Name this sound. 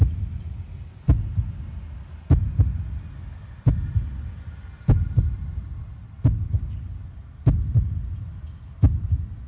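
heartbeat sound effect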